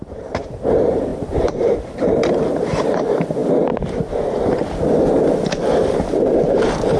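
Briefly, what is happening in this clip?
Hiker's footsteps and trekking-pole tips striking rock on a steep, leaf-covered trail: irregular sharp clicks and knocks over continuous close rustling and scuffing.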